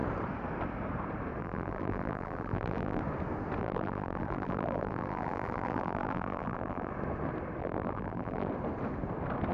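Wind buffeting the microphone of a camera on a moving vehicle, a loud, steady rumble mixed with road and traffic noise.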